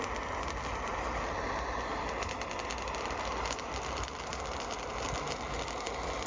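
Handheld gas torch flame hissing steadily while it chars Manganji peppers in a steel pan, with the blistering pepper skins crackling and popping throughout, more densely from about a second in.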